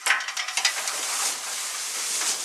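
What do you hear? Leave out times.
Handling of a coiled black plastic misting hose as it is unwound and hung along wooden roof beams.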